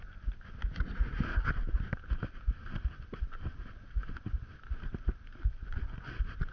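Irregular low knocks and rumbling, several a second, over a steady hiss: handling noise of a camera carried by someone on the move in the snow.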